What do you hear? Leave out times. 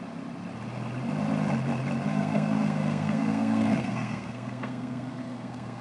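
Lamborghini Gallardo LP560-4 Spyder's V10 engine idling as the car creeps down a transporter ramp.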